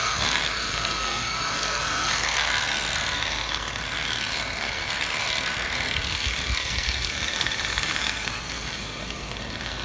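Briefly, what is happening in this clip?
Premier One electric sheep shearing clippers running steadily as they cut through a ram's fleece, a continuous buzz that gets louder in stretches.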